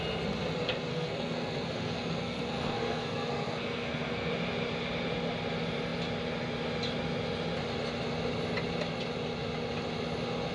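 Heavy truck engine idling steadily, a constant low hum.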